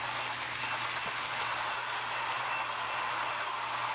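HO scale model freight train rolling past close by: a steady rushing of the cars' wheels on the track, with a faint low hum underneath.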